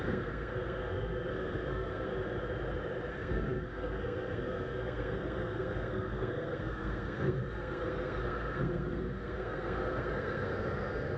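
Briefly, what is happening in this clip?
Honda CBR600 inline-four engine running at highway speed as the bike speeds up, its pitch climbing slowly, with wind and road rush underneath.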